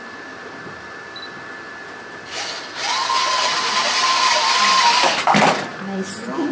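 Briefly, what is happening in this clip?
Polymax 9000 robot's electric drive motors whining as it dashes across carpet to the beacon.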